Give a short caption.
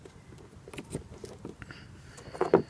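A plastic Battery Tender 800 charger and its cord being handled and set down on a wooden board: a run of small clicks and knocks with cord rustle.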